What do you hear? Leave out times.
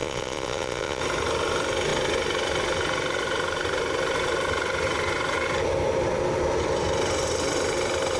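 Wood lathe spinning a bowl blank while a carbide-tipped hollowing tool (the Easy Wood Tools Easy Finisher) roughs out the inside, a steady machine noise with a scraping cutting hiss that shifts as the cut changes.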